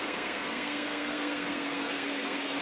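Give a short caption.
Hoover Power Scrub Elite carpet cleaner running on a hard floor: a steady motor whir with a hum that wavers slightly in pitch.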